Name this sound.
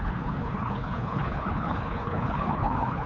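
siren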